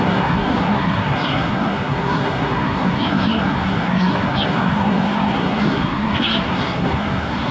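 Sparrows giving scattered short, high chirps, a few at a time, over a steady low hum.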